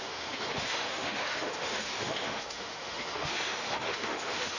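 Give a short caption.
Box-forming packaging machine running.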